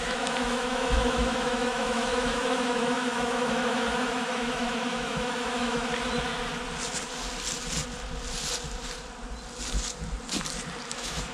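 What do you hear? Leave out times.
Honeybees buzzing close by at ground level.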